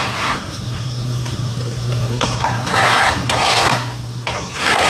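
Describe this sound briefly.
Pencil scratching along the edge of a steel framing square and the square scraping as it is slid across a pine 2x12 stair stringer, in several short strokes, over a low steady hum.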